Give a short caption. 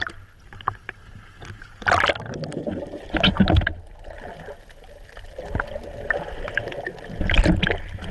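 Seawater sloshing and splashing over a camera as it rides the surface and dips under, with muffled underwater sound in between.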